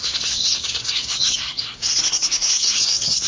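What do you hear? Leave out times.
Bird-lure recording of small birds chattering, led by Eurasian tree sparrows squabbling.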